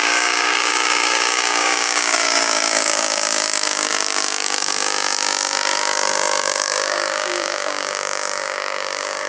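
Four-stroke O.S. 120 glow engine of a radio-controlled Tiger Moth biplane running steadily in flight at just under half throttle. It grows louder to its loudest about three and a half seconds in as the model passes, then fades.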